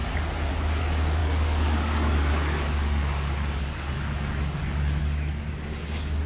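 Steady low wind rumble on the microphone of a moving camera, over an even hiss of road traffic on a wet road.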